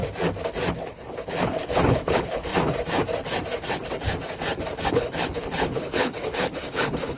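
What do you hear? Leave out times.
Handsaw cutting through a wooden batten with quick, even back-and-forth strokes, each stroke a rasp of teeth in wood.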